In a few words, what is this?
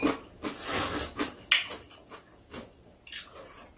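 slurping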